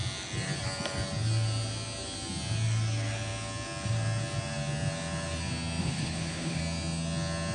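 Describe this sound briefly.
Corded electric dog clippers running steadily with a buzzing whine while shaving a smooth fox terrier's short coat, with a lower hum that comes and goes as the blade works through the hair.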